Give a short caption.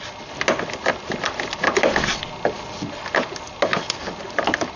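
Irregular light clicks and rustling of an engine wiring harness being wiggled by hand, a wiggle check for an intermittent break in the knock sensor wire.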